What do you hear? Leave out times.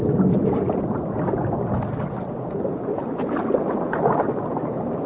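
Muffled, steady churning and splashing of water, dull as if heard from below the surface, as a large bird of prey beats its wings in the water while clutching a heavy fish.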